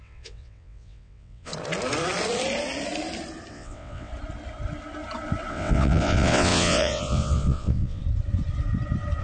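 Homemade electric bicycle's 775 DC motor starting suddenly about two seconds in, its whine rising in pitch over a second or so and then running at a steady pitch as the bike rides along.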